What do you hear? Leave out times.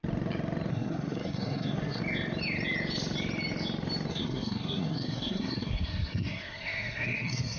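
After a moment of silence, outdoor ambience starts suddenly: birds chirping and calling over a steady low background rumble.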